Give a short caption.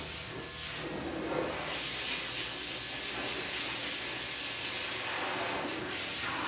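Electric pet grooming clipper running with a steady low hum. Over it a loud hiss that swells and fades as the blade passes through the dog's coat.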